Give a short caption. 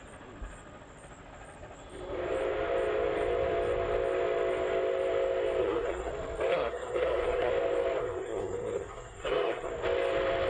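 Steam whistle of Nickel Plate Road 765, a 2-8-4 Berkshire, blowing a sequence of blasts with several notes sounding together as a chord.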